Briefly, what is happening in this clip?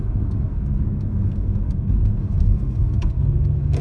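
Car driving, heard from inside the cabin: a steady low rumble of engine and tyre noise.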